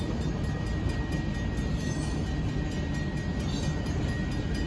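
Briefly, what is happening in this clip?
Covered hopper cars of a Union Pacific grain train rolling past: a loud, steady rumble of steel wheels on the rails, with a thin, steady high tone running through it.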